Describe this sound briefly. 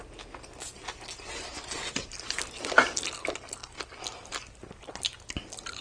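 Close-miked chewing of a mouthful of sushi burrito (nori, rice and fish).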